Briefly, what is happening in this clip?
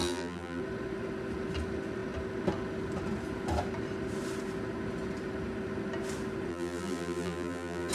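Wooden spatula and wok clinking and scraping as stir-fried squid is scooped out onto a plate: a handful of separate clanks.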